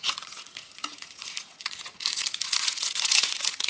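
Clear plastic wrapping crinkling as a hand rummages in it and pulls out a sticker sheet, with light crackling at first and a louder, denser stretch of crinkling in the second half.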